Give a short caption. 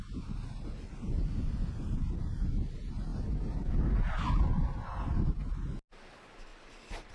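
Wind buffeting the microphone outdoors.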